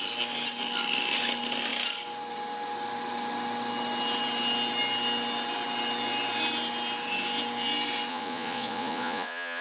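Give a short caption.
Table saw running and cutting a solid maple panel to size, a steady motor hum under the rasp of the blade in the wood.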